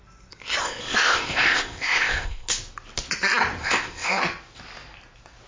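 A man laughing in bursts into a close microphone, with a few sharp slaps about halfway through.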